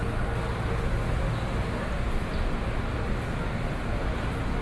聚葉里, Zhongshan District - soundwalk
Walking through the different streets, Traffic Sound, Motorcycle sound, Various shops voices, Binaural recordings, Zoom H4n + Soundman OKM II